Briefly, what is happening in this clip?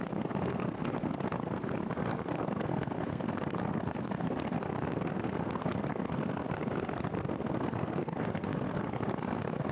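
Steady rushing of wind over the handlebar camera's microphone, mixed with the hum of bicycle tyres rolling on an asphalt trail while riding at speed.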